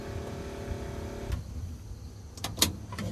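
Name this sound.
vehicle engine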